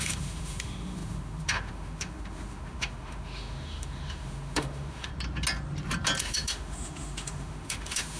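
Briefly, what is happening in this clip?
Ratchet with a 7 mm hex bit socket working a brake caliper guide bolt.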